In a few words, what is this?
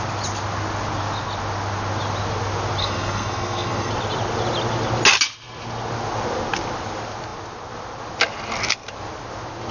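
air rifle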